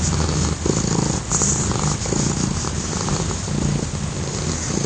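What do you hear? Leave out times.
Domestic tabby cat purring continuously while being stroked, a low rumble that swells and eases in stretches. The purr is the sign of a content cat enjoying being petted.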